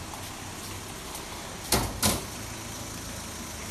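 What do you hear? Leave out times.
Robin 2-inch water pump's petrol engine running steadily.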